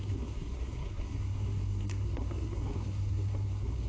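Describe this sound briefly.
Steady low rumble on the microphone.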